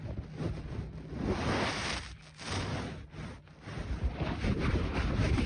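Wind noise buffeting a phone's microphone in uneven gusts, rumbling, dropping away briefly twice and growing louder in the second half, with short knocks and rustles mixed in.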